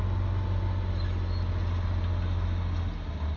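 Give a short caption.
Komatsu D53A crawler bulldozer's diesel engine running hard as it works dirt, a loud deep drone.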